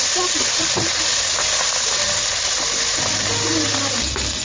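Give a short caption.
Small whole fish frying in oil in a black iron kadhai over a wood fire: a steady sizzling hiss, with a few sharp clicks.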